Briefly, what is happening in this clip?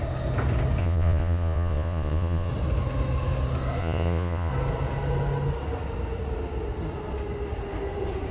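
Electric commuter train running, heard from the driver's cab: a steady rumble of wheels on rail with a few sharp clacks over the rails.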